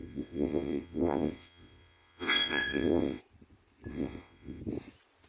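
Muffled rubbing and rustling from a handheld phone being moved around, with a sharp metallic clink about two seconds in that rings briefly.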